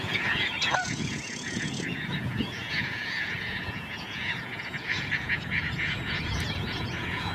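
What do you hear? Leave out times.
Many birds calling over one another in a continuous, overlapping chorus.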